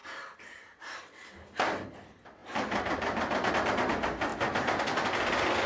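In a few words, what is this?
rattle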